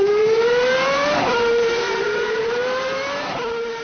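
Racing car engine accelerating hard, its pitch climbing and then dropping sharply at an upshift about one and a half seconds in and again near the end, over a rushing noise.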